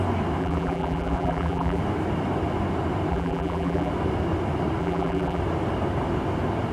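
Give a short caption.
Onboard running noise of an Osaka Metro 66 series subway car (Toshiba IGBT inverter) travelling through a tunnel.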